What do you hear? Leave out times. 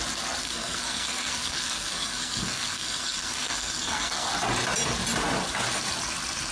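Sliced sausage, onion and green bell pepper sizzling steadily in oil in a frying pan. A few sharp knocks break in.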